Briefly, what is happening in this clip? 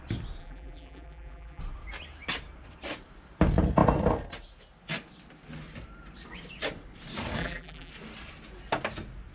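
Hand demolition of wooden boards with a pry bar: scattered knocks and scrapes of metal on wood.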